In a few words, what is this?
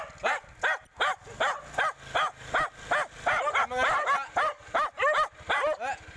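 dog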